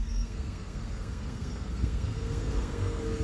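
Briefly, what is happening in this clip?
A bus running on the road, heard from inside the cabin: a steady low rumble of engine and tyres.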